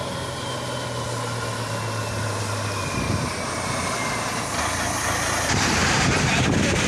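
Heavy cargo truck's diesel engine running as it drives across the bridge, a steady low hum at first. From about five and a half seconds in there is a loud rush of close passing traffic noise, which cuts off suddenly near the end.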